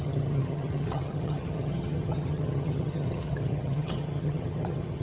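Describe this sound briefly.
Raw mutton pieces being moved by hand in a steel pot, with a few faint clicks and soft squishes, over a steady low hum.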